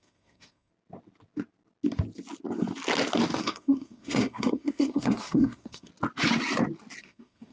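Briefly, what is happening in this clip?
Clear plastic wrapping rustling and crinkling in irregular bursts as cardboard card boxes are handled, with occasional light knocks as the boxes are set down and stacked.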